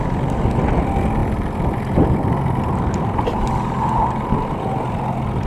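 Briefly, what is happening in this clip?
Small outboard motor running steadily, a constant engine hum under a broad low rumble.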